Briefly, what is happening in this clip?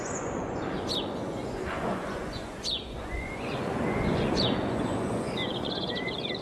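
Open-air ambience: a steady noisy background with birds chirping in short scattered calls.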